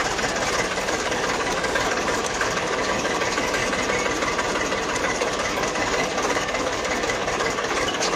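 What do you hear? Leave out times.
Farm tractor's diesel engine running steadily as the tractor is driven, with a fast, even diesel clatter.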